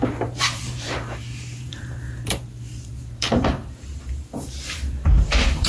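Scattered clicks, rustles and knocks from moving through a closet doorway, with a dull low thump about five seconds in, over a faint steady low hum.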